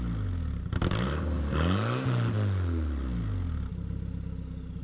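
Volvo 740 Turbo's turbocharged four-cylinder engine being blipped from idle at the tailpipe: it falls back from one rev, is revved again about a second in, and settles to a steady idle near the end.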